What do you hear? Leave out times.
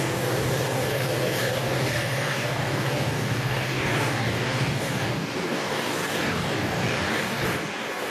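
EMD F40PH diesel locomotive approaching with a steady low engine drone over the rumble and hiss of the train on the track.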